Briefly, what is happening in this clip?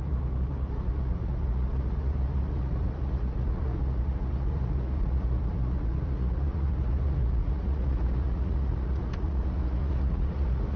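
Mercedes-Benz W124 200 E heard from inside the cabin at about 150–160 km/h: its M102 2.0-litre four-cylinder engine drones steadily under load, over constant wind and tyre noise.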